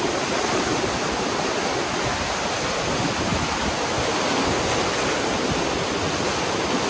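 A stream in flood: a steady rush of fast, turbulent water running high in its channel.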